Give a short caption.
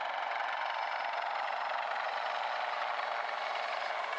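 Royal Navy Lynx helicopter in a display flypast.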